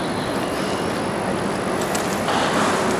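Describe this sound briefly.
Outdoor city street ambience: a steady hum of distant traffic with faint high chirps and two sharp clicks.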